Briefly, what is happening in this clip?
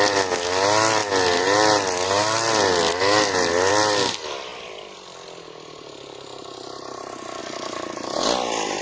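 Alpina Star 55DP two-stroke petrol brushcutter cutting tall grass with its line head.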